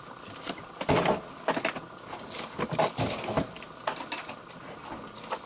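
Parts and packing pieces knocking and scraping as they are lifted out of a Bambu Lab X1E 3D printer's enclosure during unpacking. A cluster of sharp knocks comes about half a second in, another around two and a half seconds in, then a few lighter taps, over a faint steady hum.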